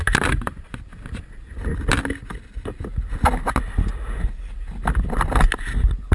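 Scattered knocks, scuffs and clicks of a bobsleigh crew climbing out of their stopped two-man bob, picked up close on a helmet camera, over a low rumbling noise.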